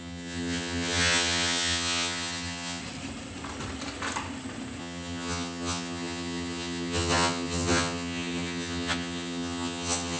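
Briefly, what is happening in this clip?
Chopsticks knocking and scraping against a stainless steel pot as noodles are stirred in boiling water. There are many short irregular clicks over a steady bubbling hiss.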